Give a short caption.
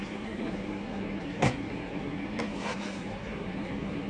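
A wooden spatula scooping fried sauce from a plastic container into a frying pan and stirring it: a few light knocks and scrapes.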